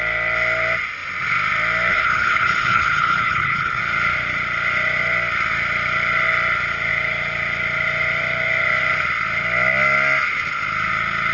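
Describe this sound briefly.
Vintage snowmobile's two-stroke engine running, heard from on board, its pitch rising and falling several times as the throttle is worked along the trail.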